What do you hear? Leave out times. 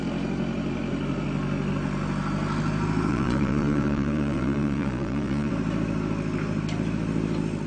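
Four-wheel drive's engine pulling steadily up a steep, rocky climb in first gear low range.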